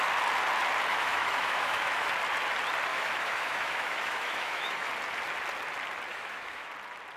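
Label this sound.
crowd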